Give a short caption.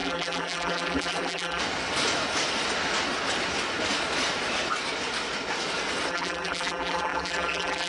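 Freight train of covered hopper wagons and tank wagons rolling past, wheels clacking steadily over the rail joints.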